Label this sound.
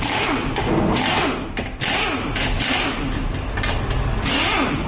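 air tool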